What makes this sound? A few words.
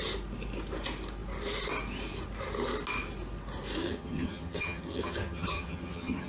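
cutlery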